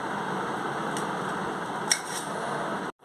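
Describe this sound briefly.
A few light clicks and clinks of kitchen handling over a steady background hiss.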